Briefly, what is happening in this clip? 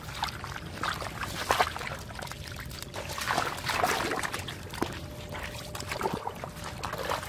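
Bare hands digging and scooping in wet mud and shallow water, squelching and splashing in irregular bursts.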